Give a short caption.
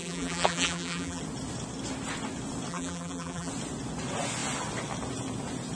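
Laboratory gas burner's flame hissing steadily under a paper cup of water.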